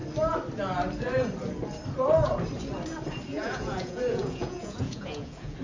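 Several people's voices overlapping indistinctly, with light knocks and clatter among them, more of it in the second half.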